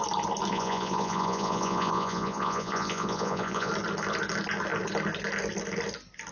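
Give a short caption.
Hot water poured in a steady stream from a stainless steel kettle, the pitch of the pour rising slowly as the vessel fills.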